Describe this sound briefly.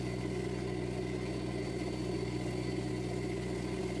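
Fishing boat's inboard engine running steadily at a constant pitch.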